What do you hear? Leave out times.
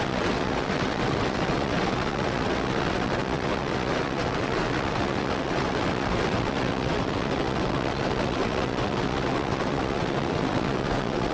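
Heavy ocean surf breaking, a steady, even rushing roar with no letup.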